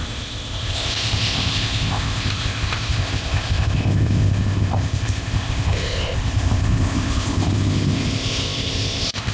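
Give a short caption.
Vehicle engines, trucks among them, working up a steep climb: a steady low rumble, with short horn toots now and then. The sound drops out or dips abruptly a few times.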